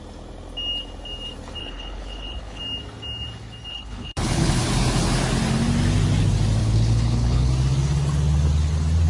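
A flatbed recovery truck's engine running low with its warning beeper sounding about two times a second. About four seconds in, there is a sudden change to a car ploughing through deep floodwater at a ford: a loud rush and spray of water over the engine working hard, its pitch slowly rising.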